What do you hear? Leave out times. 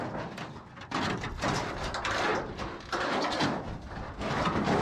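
Rustling, scraping and knocking from people moving through brush and shifting cover boards and debris.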